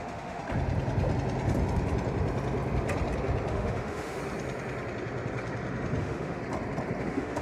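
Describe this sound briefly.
Concrete mixer and bucket-hoist machinery running steadily.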